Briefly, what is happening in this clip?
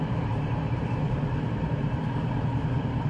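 SA137 diesel railbus running along the track, heard from inside the car: a steady engine drone over wheel-on-rail rumble.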